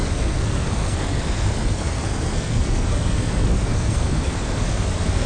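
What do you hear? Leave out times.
Waterfall crashing onto rocks at close range: a loud, steady, unbroken rush of falling water, heavy in the low end.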